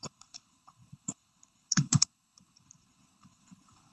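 Computer keyboard typing: scattered soft key clicks, with three sharper clicks in quick succession about two seconds in.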